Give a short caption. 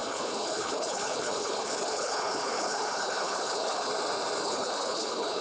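Handheld gas torch burning with a steady, continuous rushing hiss of the flame, held against an onion to char it.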